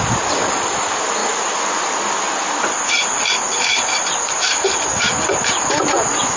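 Insects chirring steadily in one high, even tone. From about three seconds in come a series of light clicks and knocks as a curtain on a rod is fitted across a car's open tailgate.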